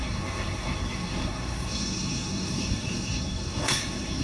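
A golf club strikes a ball once with a sharp crack about four seconds in, over a low steady rumble.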